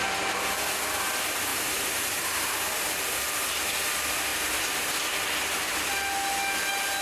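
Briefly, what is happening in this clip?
HOMAG CNC woodworking machining center running: a steady whine made up of several tones.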